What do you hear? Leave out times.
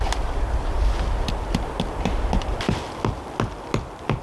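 The back of a hatchet hammering wooden tent pegs into the forest floor, in quick, regular knocks.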